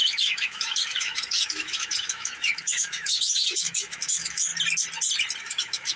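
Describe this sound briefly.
A flock of budgerigars chattering, a rapid, continuous stream of short high chirps and warbles from several birds at once.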